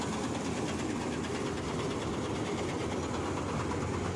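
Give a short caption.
Self-propelled combine harvester running steadily while harvesting soybeans.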